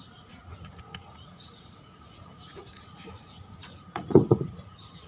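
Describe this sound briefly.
Screwdriver and metal parts of a spinning reel being handled while the rotor is taken apart.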